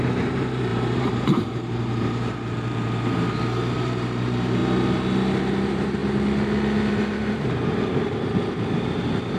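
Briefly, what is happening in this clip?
Motorcycle engine running steadily at road speed, heard from the saddle with wind and road noise; the engine note shifts a little a couple of times.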